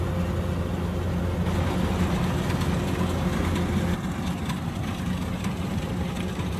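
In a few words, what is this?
combine harvester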